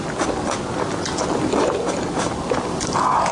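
Close-miked mouth sounds of a person eating soft layered cream cake from a spoon: wet smacking and many short, sharp clicks as the cake is taken in and chewed.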